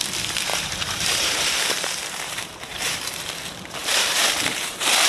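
Footsteps crunching through dry fallen leaves and twigs, an irregular rustling with sharp snaps.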